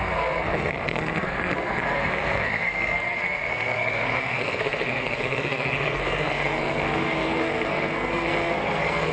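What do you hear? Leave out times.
Supercharged race boat engine running hard, with rushing water and spray.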